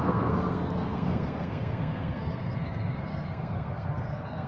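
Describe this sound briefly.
Cessna Citation Mustang's twin Pratt & Whitney PW615F turbofans at takeoff power: a steady jet roar as the aircraft leaves the runway and climbs away.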